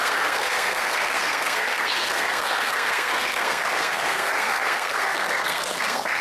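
Audience applauding, a steady sustained round of clapping that dies away near the end.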